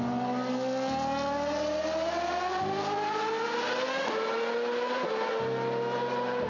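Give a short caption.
Formula 1 car engine accelerating on track, its pitch climbing steadily through the revs.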